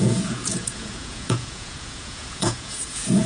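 Small neodymium magnet spheres clicking as they snap together while the magnet shapes are joined by hand: about four sharp clicks, the loudest about two and a half seconds in, with faint handling rustle between them.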